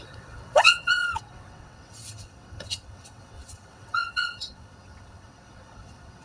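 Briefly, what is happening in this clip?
Grey tabby-and-white cat meowing.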